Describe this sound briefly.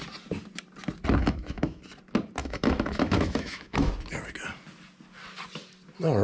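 A plastic wall thermostat being handled and snapped onto its wall base.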